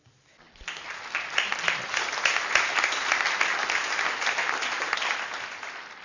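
Audience applauding. The clapping builds from about a second in, then fades away near the end.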